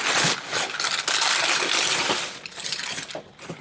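Cardboard shipping box being torn open by hand, with the cardboard and its packing material ripping and rustling. The rustling is dense and loud for the first two and a half seconds, then thins to a few scattered crinkles.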